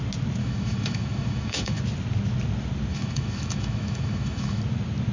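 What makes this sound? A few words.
card sleeve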